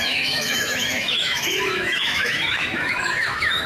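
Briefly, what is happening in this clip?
Many caged white-rumped shamas (murai batu) singing at once: a dense chorus of overlapping whistles, trills and chirps.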